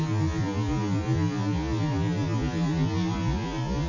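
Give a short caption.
Motorcycle engine running at low speed in slow traffic, a steady hum whose pitch wavers slightly as the throttle changes.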